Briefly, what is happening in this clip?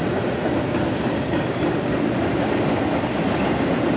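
Freight cars of a mixed freight train (boxcars, covered hoppers, tank cars) rolling past close by. Their steel wheels on the rails give a steady, loud rumble with the clickety-clack of the wheels over the rail joints.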